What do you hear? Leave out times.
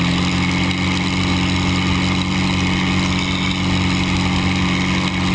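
The U-77 Miss Wahoo unlimited hydroplane's engine runs loud and steady at speed, with the rush of spray and wind over the open cockpit.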